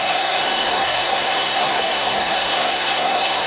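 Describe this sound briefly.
Small electric hand mixer running steadily at one speed, its beaters whisking instant cappuccino, sugar and hot water in a small glass into dalgona foam, with a steady whine over the motor noise. It is about three and a half minutes into whipping, and the mixture is slow to foam.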